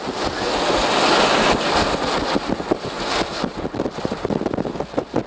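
Wind rushing over the camcorder microphone and road noise from a vehicle moving along the highway. From about halfway through, a run of irregular short pops and buffets comes through.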